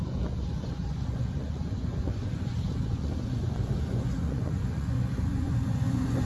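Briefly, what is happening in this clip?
Two GE ES44AC diesel-electric locomotives, each with a V12 GEVO diesel engine, running as they approach at the head of a freight train, with a low engine drone that grows slowly louder.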